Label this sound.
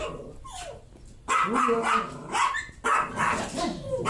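dog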